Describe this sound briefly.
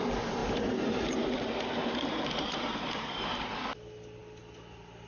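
LGB G-scale garden-railway train, a red Rhaetian Railway electric locomotive hauling freight cars, running past on a curve. Its motor and wheels make a rumble, with the wheels clicking over the rail joints.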